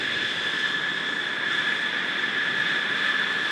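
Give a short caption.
F-16 fighter jet's turbofan engine running at low taxi power as the jet rolls slowly into the refueling pit: a steady, loud jet rush with a constant high-pitched whine.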